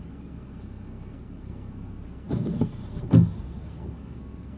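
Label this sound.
windshield wiper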